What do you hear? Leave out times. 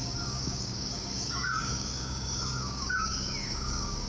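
Forest ambience: birds calling over and over in short notes, over a steady high insect buzz.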